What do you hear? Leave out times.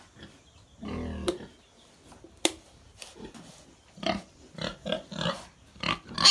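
Domestic pigs grunting in a wooden pen.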